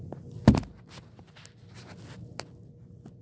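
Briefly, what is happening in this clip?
Handling noises from hands at work: scattered sharp knocks and clicks over a low rustle.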